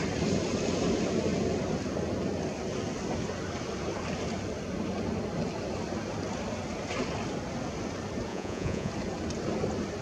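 Steady rushing noise of sea surf and wind, swelling and easing slowly.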